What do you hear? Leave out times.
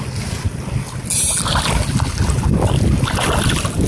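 Wind buffeting the microphone, with several short splashes from a small hooked striped bass thrashing at the water's surface.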